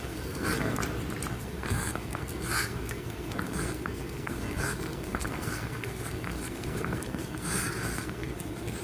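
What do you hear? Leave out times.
Two long-haired chihuahuas licking peanut butter off a fingertip: faint, rapid wet licks and lip smacks.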